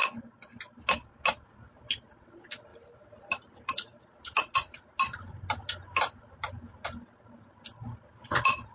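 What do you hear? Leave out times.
A spoon clinking against a ceramic bowl of cornflakes and milk: many short, sharp clicks at irregular intervals, some louder than others.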